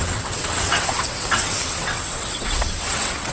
Clooncoul, Co. Clare, Ireland - binaural recording demonstration, Co. Clare, Ireland
demonstration binaural recording method
County Clare, Munster, Republic of Ireland, 17 May 2013